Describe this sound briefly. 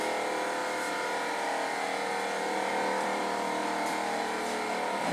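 A steady mechanical hum holding several fixed tones.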